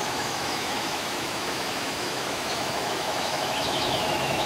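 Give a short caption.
Outdoor background ambience.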